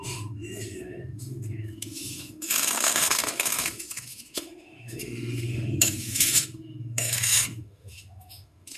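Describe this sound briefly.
Steel mason's trowel scraping and clinking against a metal pan of cement mortar and concrete blocks as blocks are laid.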